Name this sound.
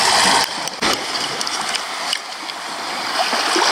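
waves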